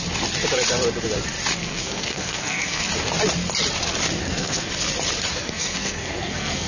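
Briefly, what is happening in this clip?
Thin plastic shopping bags rustling and crinkling as groceries are packed into them, over a steady low hum and store chatter.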